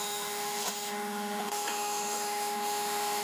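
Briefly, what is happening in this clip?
Band saw running and cutting lengthwise through a thick wooden plank.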